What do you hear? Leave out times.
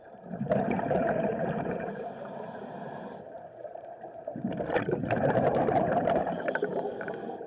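Scuba regulator breathing heard underwater.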